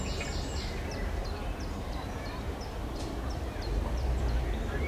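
A small bird singing a quick run of short, high chirps, about three a second, that stops about four seconds in, over a steady low rumble.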